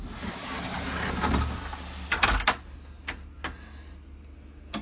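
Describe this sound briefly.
Footsteps climbing stairs with scattered knocks and thuds.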